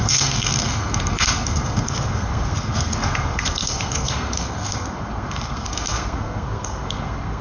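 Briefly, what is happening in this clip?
Scattered light clicks and crackles of handling noise.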